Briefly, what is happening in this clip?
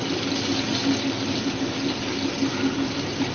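Food sizzling steadily in hot oil in a frying pan.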